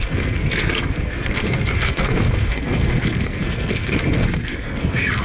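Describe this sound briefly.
Mountain bike rolling over dirt singletrack: wind buffeting the GoPro Hero 7's microphone, with tyre noise and frequent short clicks and rattles from the bike.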